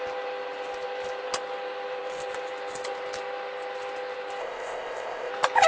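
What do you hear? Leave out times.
Kitchen knife cutting and scraping the seeds out of a red bell pepper over a plastic colander.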